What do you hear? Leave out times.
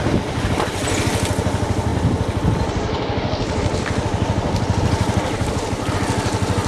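Motorcycle engine running at a steady speed while riding, with a fast even pulsing throughout.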